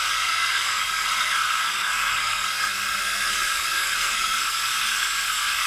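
JTEKT FH500J horizontal machining centre running between cuts, its end mill clear of the work: a steady, even hiss with no cutting sound.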